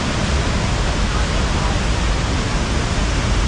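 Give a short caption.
Steady, unbroken rush of a large waterfall pouring into its pool.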